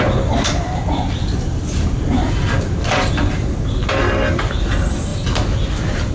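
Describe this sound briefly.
Irregular sharp clicks and knocks from sticks of firewood being pushed into a small wood-fired clay stove and from the fire crackling under a cooking pot.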